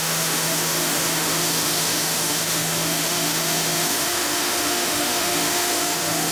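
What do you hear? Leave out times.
Tormach 770 CNC mill roughing a small metal part with a 1/4-inch end mill: a steady spindle and cutting tone under a strong hiss from the nozzle blowing at the cutter. The lowest tone cuts out and comes back several times as the tool moves through the part.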